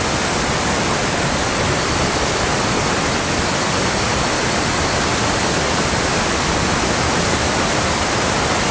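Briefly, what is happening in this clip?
River rapids: water rushing steadily over rocks, an even, unbroken noise.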